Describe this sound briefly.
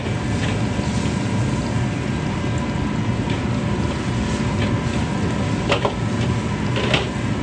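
Metal ladle stirring and knocking against a steel wok of sizzling curry sauce over the steady rush of a high-flame gas wok burner.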